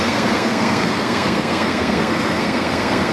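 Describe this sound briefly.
Small motorboat under way: a steady rush of water along the hull and wind on the microphone, over the low drone of the boat's engine.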